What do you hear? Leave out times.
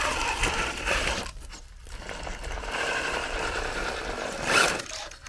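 Electric motor and geartrain of a 1/10-scale Traxxas TRX-4 RC crawler whining in stop-start bursts as it climbs over rock, the pitch rising and falling with the throttle, with tyres scrabbling on the stone.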